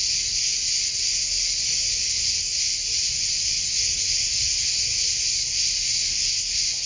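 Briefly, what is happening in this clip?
A chorus of insects buzzing, high-pitched and dense.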